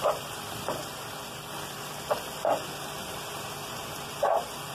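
Ground beef browning in a hot pot with a faint sizzle, stirred with a cooking spoon: about six short scrapes and taps of the spoon against the pot and meat, the loudest near the end.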